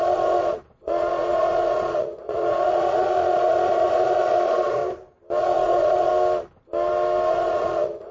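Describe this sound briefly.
Steam locomotive whistle blowing about eighteen blasts in a row, some short and some long, with brief breaks between. Each blast is the same steady chord of several notes and stops cleanly.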